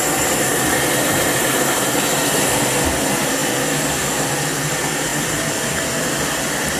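Water pouring from a bath tap into a clawfoot bathtub that is filling, a steady rushing noise.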